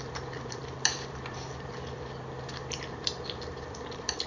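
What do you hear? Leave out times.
Close-miked eating sounds: chopsticks clicking against a platter of green papaya salad and chewing, heard as many irregular sharp clicks and crunches over a steady low hum.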